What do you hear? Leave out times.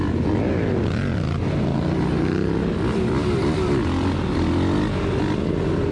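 Motorcycle engines of a group ride, the rider's own mini pit bike among them: several engine notes overlap.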